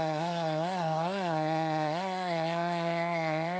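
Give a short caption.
Stihl chainsaw running at full throttle while cutting through a large conifer log, its engine pitch wavering as the chain loads up and recovers in the wood.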